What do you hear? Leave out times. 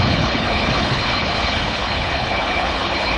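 Twin turbofan engines of an Airbus A320-family airliner at take-off thrust during the take-off roll, lift-off and climb-out.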